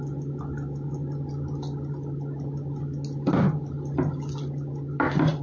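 A steady low hum, broken by a few short, sharp sounds: one about three and a half seconds in and a close pair about a second and a half later.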